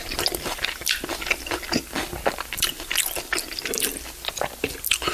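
Close-miked chewing of a mouthful of loaded tater tots, with many small, irregular wet crunches and mouth clicks.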